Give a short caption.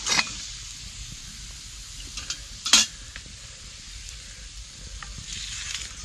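Small wood fire hissing and sizzling under a metal cook pot, with a few sharp metallic clinks as the pot's lid and wire bail handle are handled and the pot is lifted off the fire.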